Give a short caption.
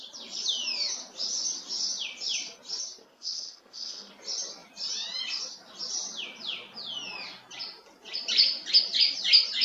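Small birds chirping busily: quick, high chirps and short falling whistles in rapid runs with brief pauses.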